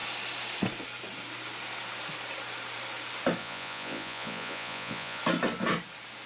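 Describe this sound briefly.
Stovetop pressure cooker of chicken frying in oil hissing steam as it is uncapped.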